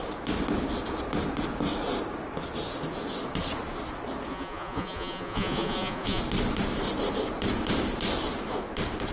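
Chalk writing on a chalkboard: a run of sharp taps and scratches as symbols are written, busiest in the second half.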